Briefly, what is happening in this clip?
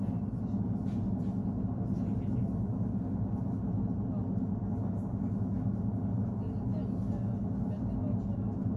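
Steady rumble and hum of an ER9-series electric multiple unit running along the line, heard from inside the passenger carriage, unchanging throughout.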